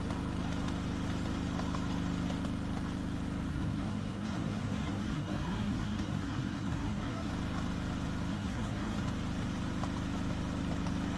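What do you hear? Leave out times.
The engine of a 7¼ inch gauge miniature diesel-outline locomotive running steadily as the train travels along the track.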